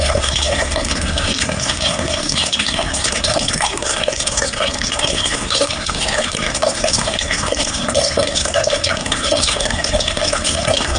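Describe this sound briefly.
Aquarium water bubbling and trickling steadily, a continuous fine crackle of small splashes and drips.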